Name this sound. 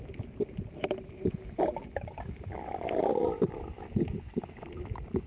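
water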